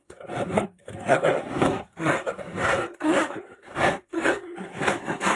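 Kitchen knife sawing back and forth through the metal lid of a tin-can coin bank, in loud scraping strokes about two a second.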